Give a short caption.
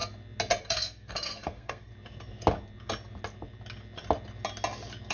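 Hand-cranked stainless-steel food mill grinding cherry tomatoes through its perforated disc, its blade pressed and worked back and forth. It makes a continual irregular run of metallic scraping, clicking and clinking against the metal mill and bowl.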